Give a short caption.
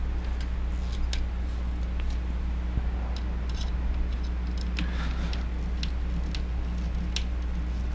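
Small irregular clicks and scrapes of a screwdriver turning and seating screws that fasten the floppy disk drive into an MSX computer's chassis, over a steady low hum.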